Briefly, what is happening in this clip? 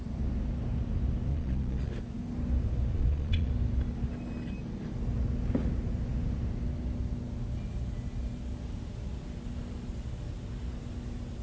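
Steady hum and rumble of commercial laundry machinery, with a low constant tone and a few faint clicks.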